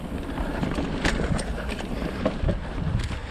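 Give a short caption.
Mountain bike riding down a dirt singletrack: wind on the microphone and tyres on the dirt, with the bike giving scattered knocks and rattles.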